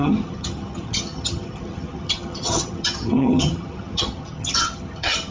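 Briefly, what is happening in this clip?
Eating sounds: a metal fork clicking against a ceramic plate and mouth clicks from chewing.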